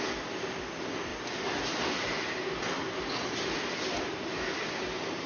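Brother Speedio RX-2 series CNC machining centre running, its spindle machining aluminium workpieces: a steady loud hiss with a faint whine and a regular low pulse.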